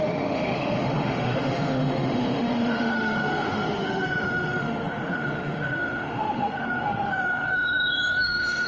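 TTC T1 subway train rolling into the station and braking toward a stop, its running rumble carrying a long, steady high-pitched wheel and brake squeal. A second, higher squeal joins near the end, where it is loudest.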